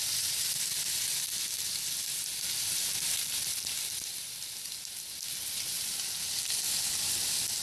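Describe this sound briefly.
Rib-eye steaks sizzling on the hot grates of a gas grill: a steady high hiss with scattered crackles and pops.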